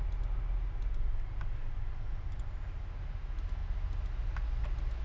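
Scattered, sparse clicks of a computer mouse and keyboard over a steady low hum.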